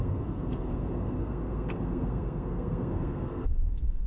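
Steady low rumble of a Honda CR-V Turbo driving at speed on a highway, tyre and engine noise heard inside the cabin. About three and a half seconds in it turns suddenly louder and deeper.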